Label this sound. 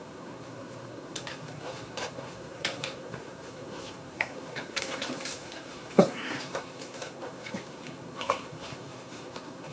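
handling noise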